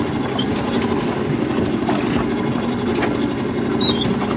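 Steady low rumble aboard a small fishing boat at sea, even throughout with no single event standing out.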